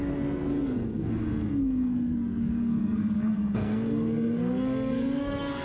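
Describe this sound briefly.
Polaris Patriot Boost turbocharged 850 two-stroke snowmobile engine at wide-open throttle through the stock muffler, running at a steady high pitch.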